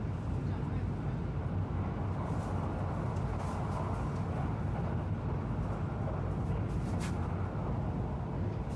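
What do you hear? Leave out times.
Train running at speed, heard from inside the passenger car: a steady low rumble of wheels on rails.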